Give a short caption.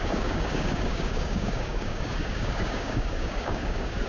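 Lexus LX470 SUV driving on a gravel road.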